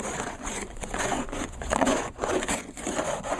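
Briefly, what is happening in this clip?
Snow brush sweeping packed snow off a van's painted side panel.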